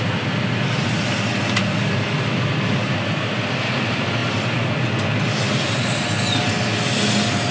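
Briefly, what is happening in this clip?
John Deere 6R tractor engine running steadily under load, heard as a low, even drone from inside the cab.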